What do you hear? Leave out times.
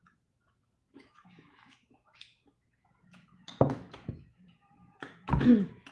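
Close-mic mouth sounds of eating fried chicken.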